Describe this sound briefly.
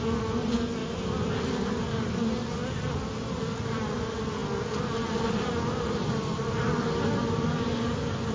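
Honeybees buzzing in flight around a hive entrance: a steady hum with wavering higher tones.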